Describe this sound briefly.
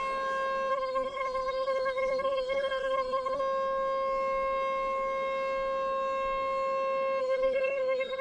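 Pole-mounted nuclear power plant emergency warning siren sounding a loud, steady tone that holds one pitch with no rise or fall, during a siren test.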